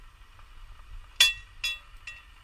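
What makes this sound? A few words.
crane hook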